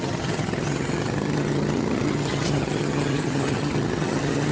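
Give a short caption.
Motorcycle engine running at low speed in slow, congested city traffic, mixed with the engines of the surrounding cars, motorcycles and trucks.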